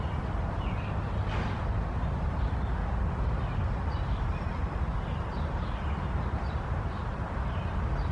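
Outdoor background: a steady low rumble with a few faint, short high calls scattered through it and a single brief click near the start.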